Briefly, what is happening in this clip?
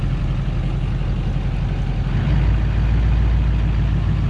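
2006 Chevrolet 2500HD's straight-piped LBZ Duramax 6.6-litre V8 turbo-diesel running steadily as the truck drives.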